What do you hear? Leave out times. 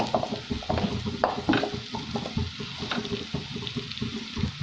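Mashed boiled potato going into a nonstick kadhai of hot oil and sizzling, while a wooden spatula scrapes and knocks against the pan and bowl in short irregular clicks.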